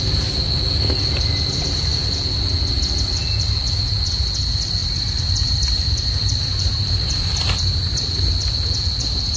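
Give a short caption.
Steady chorus of insects: one unbroken high, shrill tone with a faster pulsing buzz above it, over a low rumble, with a few faint clicks now and then.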